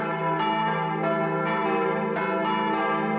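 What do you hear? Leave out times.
Church bells cast by the Otto foundry of Hemelingen in 1951, swung by an electric ringing system and ringing together, heard close up inside the bell tower.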